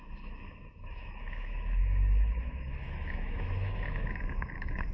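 Lorry engine pulling away from a standstill, heard inside the cab: a low rumble that swells about two seconds in, then runs steadily as the vehicle drives off.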